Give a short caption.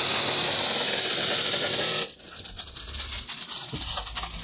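G&G CM16 Carbine airsoft electric rifle firing continuously on full auto from a 9.6 V NiMH battery: a fast, unbroken mechanical rattle of the gearbox cycling.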